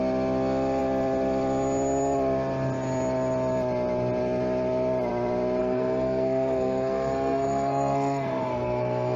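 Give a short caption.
Brush cutter's 2 HP engine running at high revs while cutting tall grass.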